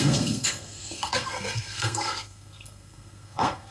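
Brine poured from a ladle into a glass jar of shredded red cabbage, the pouring fading out within the first second. A few short clicks and knocks of the ladle against the jar and pot follow, the sharpest near the end.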